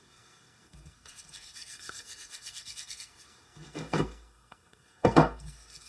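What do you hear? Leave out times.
Hands working plastic Play-Doh toy pieces on a tabletop while Play-Doh is packed into a My Little Pony figure's hair extruder.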